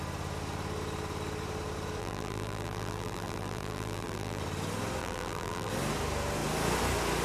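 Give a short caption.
Toro STX-38 stump grinder's engine running with the cutter wheel spinning.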